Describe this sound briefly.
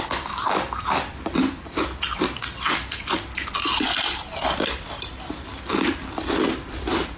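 Close-miked biting and chewing of a crunchy, translucent corn-cob-shaped candy: a continuous, irregular run of crisp crunches and crackles.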